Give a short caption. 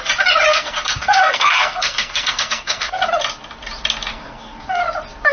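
Repeated clicks and clacks of a mortise lock's latch, knob and thumb-turn being worked by hand, with an animal's short calls repeating among them.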